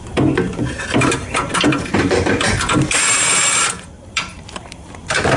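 Cordless power wrench loosening the hold-down bolts of a Toyota hybrid inverter: clicking and clanking of the socket and ratchet on the bolt, with the tool's motor spinning in one steady burst of just under a second about three seconds in, and a shorter burst near the end.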